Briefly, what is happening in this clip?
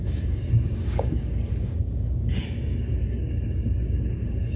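Steady low rumble of background noise, with a few faint breaths.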